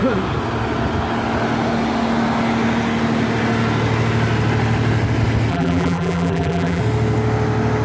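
Diesel generator set, said to be probably a 125 kVA unit, running with a steady low engine hum that holds even throughout.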